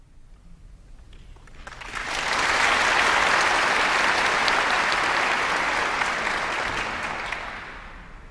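Audience applauding in a concert hall. The clapping swells about two seconds in, holds, and dies away near the end.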